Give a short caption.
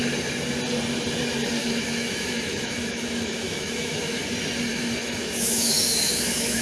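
RegioJet passenger coaches rolling past on the track: a steady rumble of wheels on rail with a low hum.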